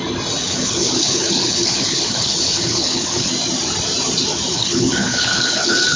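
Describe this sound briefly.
Tap water running into a stainless steel sink as a bottle is rinsed under the stream.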